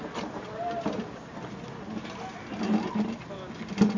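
Indistinct chatter of people talking at a distance, no words clear.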